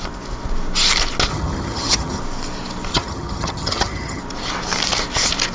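Thin paper pages of a Hobonichi planner being flipped through by hand: a string of short, soft rustles and flicks as the pages turn.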